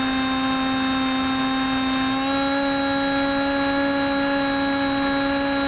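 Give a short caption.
Model airplane's motor and propeller running steadily in flight, picked up by a camera mounted on the plane.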